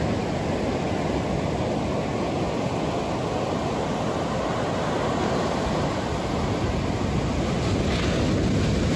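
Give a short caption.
Ocean surf breaking and washing up a sandy beach in a steady hiss, with wind noise on the microphone.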